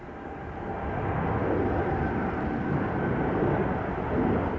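Boeing 787-8 Dreamliner's GEnx-1B turbofan engines at takeoff thrust as the airliner climbs out: a broad, deep jet rumble that swells about a second in and then holds steady, with a faint steady whine above it.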